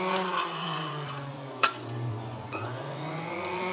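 Small electric saw cutting a strip of lead came to length. Its motor hum sags in pitch and recovers, with a sharp click a little under two seconds in.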